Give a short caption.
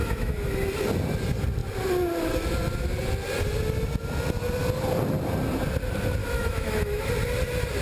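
Electric go-kart motor whining under the driver, its pitch dipping several times as the kart slows for corners and climbing again as it accelerates down the straights, over a steady low noise from the kart running on the track.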